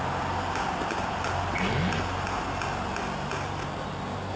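Airsoft gun firing shot after shot, sharp clicks about three a second, over a steady low hum and hiss.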